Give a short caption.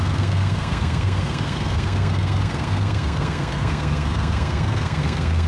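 Motorcycle and truck engines idling in stopped traffic at a red light, a steady low rumble.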